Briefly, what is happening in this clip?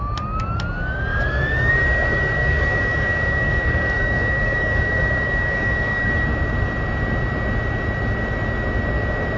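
BioLite CampStove 2's built-in fan whining steadily.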